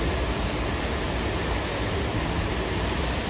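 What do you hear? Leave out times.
Steady rush of water from a FlowRider surf simulator, its pumps sending a thin sheet of water racing up the ride surface.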